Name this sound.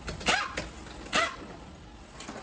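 impact wrench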